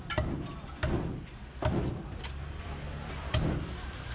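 Cleaver chopping through a giant grouper into a wooden chopping block: about seven sharp chops, spaced unevenly.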